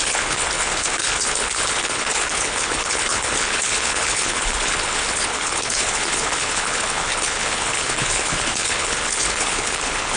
Le Fau, France - A long night of snowfall, sleet and hail
During a long night and an early morning, a shower of snow falls on a small hamlet named Le Fau, in the Cantal mountains. We have to wait very long time before continuing the hike. Recorded at the end of the night, near the cheese factory of Jacques Lesmarie.